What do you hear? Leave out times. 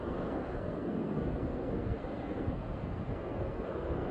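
Ocean surf breaking and washing over the rocks, mixed with wind buffeting the microphone; a few faint clicks here and there.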